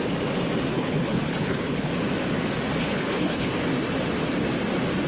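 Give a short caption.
A long freight train hauled by an ET22 electric locomotive rolls past with open wagons loaded with scrap.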